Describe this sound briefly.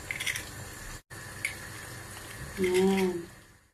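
Pot of water simmering on a gas hob with eggs poaching in it: a faint, steady watery hiss that cuts out abruptly a few times.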